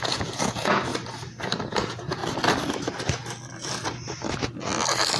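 Cardboard and clear plastic toy packaging being worked open by hand: crinkling and scattered clicks, with one sharp click about half a second in.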